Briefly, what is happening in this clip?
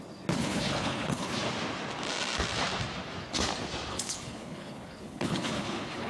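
Fireworks display: aerial shells bursting with about a dozen sharp bangs, some in quick pairs, with crackling and hissing between them.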